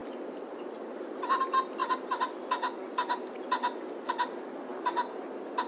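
Common pheasant giving a series of short two-note calls, about ten in a row beginning about one and a half seconds in, slowing as they go, over a steady low background rumble.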